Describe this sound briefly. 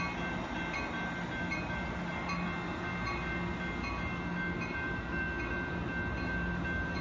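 Amtrak Pacific Surfliner train rolling slowly through a station, its bilevel coaches rumbling past.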